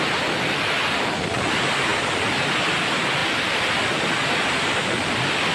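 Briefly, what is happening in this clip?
Stihl MS 382 two-stroke chainsaw at full throttle, ripping lengthwise through a squared timber beam.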